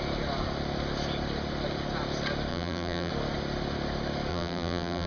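A steady low engine hum, with indistinct voices of people talking over it.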